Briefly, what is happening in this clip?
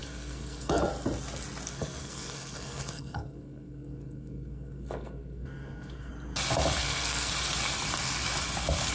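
Home kitchen prep sounds. First a run of quick light clicks from a wooden spoon working in a glass sauce bowl.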